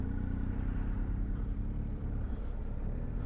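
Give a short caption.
Motorcycle engine running at a steady cruise, its pitch drifting slightly up and down, with road and wind noise over it.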